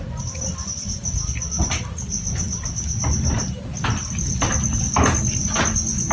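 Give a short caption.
Cats chewing and smacking at shredded steamed chicken.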